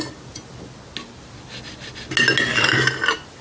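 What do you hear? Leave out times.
Crunchy chewing and biting sounds.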